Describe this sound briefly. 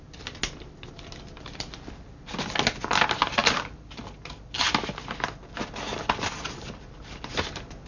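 Sheets of paper and photos being handled: irregular crackles, rustles and taps of paper being shuffled and folded, in small clusters.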